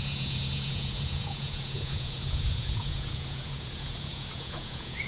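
Cicadas in summer heat: a steady, high-pitched insect chorus with a fine pulsing texture. Beneath it is a faint, steady low hum, and a short rising chirp is heard near the end.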